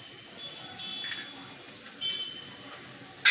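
Spatula stirring and scraping a carrot-and-prawn stir-fry in a metal pan, with several short high-pitched squeaks from metal scraping on metal. Near the end a single sharp clank, the loudest sound, as the spatula knocks against the pan.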